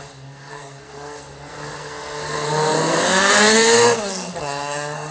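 Škoda hatchback hill-climb race car accelerating up the road past the listener, its engine note climbing and growing loud. About three and a half seconds in it drops sharply in pitch as the car goes by, then fades away up the hill.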